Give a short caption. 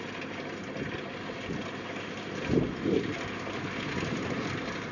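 Kubota rice combine harvester running steadily while it cuts rice, a continuous engine hum with machinery noise.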